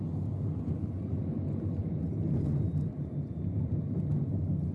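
Steady low rumble of a passenger jet heard from inside the cabin, growing briefly louder about two and a half seconds in.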